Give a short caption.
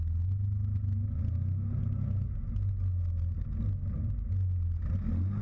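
CFMoto Gladiator X8 ATV's V-twin engine driving off and accelerating, heard close from a camera mounted on the machine.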